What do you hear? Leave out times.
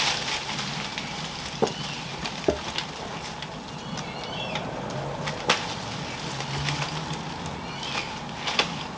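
Ivy stems cracking and snapping, with leaves rustling, as an overgrown ivy climber is pulled off a wall by hand.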